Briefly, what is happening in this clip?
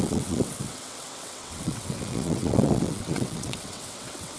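Wind buffeting the microphone in irregular gusts, about three rumbling surges with quieter lulls between.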